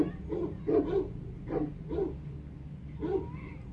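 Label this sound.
dog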